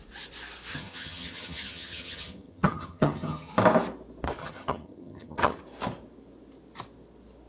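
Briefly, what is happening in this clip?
Paper being rubbed onto an inked aluminum-foil lithography plate with a handheld round baren.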